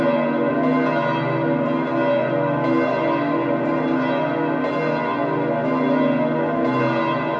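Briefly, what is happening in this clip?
Bells of St. Peter's Basilica pealing: several large church bells struck over and over, their strikes overlapping into a continuous ringing.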